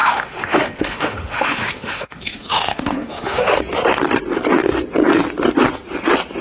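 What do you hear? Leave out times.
Refrozen freezer frost being bitten and chewed.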